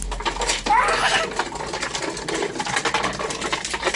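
Small plastic toddler tricycle rolling over paving slabs, its wheels rattling and clicking continuously. A short rising call cuts in about a second in.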